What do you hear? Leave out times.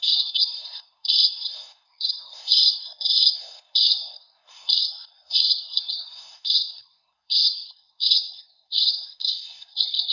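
House sparrows chirping.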